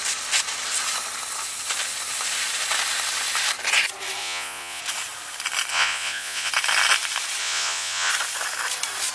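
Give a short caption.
Oxyacetylene cutting torch with a size 0 tip cutting through steel pipe: a steady hiss of the cutting flame with small crackles as sparks and slag blow out of the cut.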